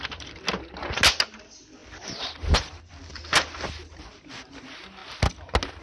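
Handling noise of toy vehicles on carpet: a run of separate sharp clicks and knocks, about seven in all, with rustling between them.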